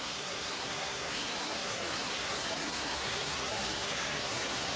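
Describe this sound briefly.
Heavy rain pouring down steadily.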